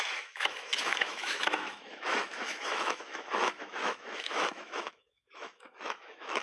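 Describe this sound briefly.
Rapid, dense crunching of a block of refrozen ice with mixed berries as it is bitten and chewed close to the microphone.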